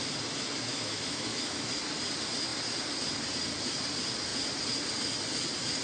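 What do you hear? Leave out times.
MAN Roland 304 sheetfed offset printing press running.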